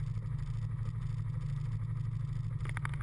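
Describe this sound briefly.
ATV engine running steadily at low revs, an even low rumble that does not rise or fall.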